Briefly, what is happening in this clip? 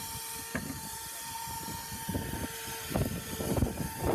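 Fiberglass chopper spray gun running with a steady whine while it sprays roofing emulsion and chopped fiberglass.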